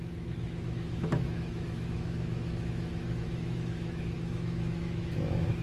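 Steady low background hum with a single sharp click about a second in.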